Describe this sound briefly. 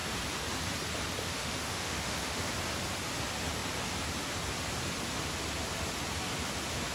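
Waterfall rushing: a steady, even roar of falling water that does not let up.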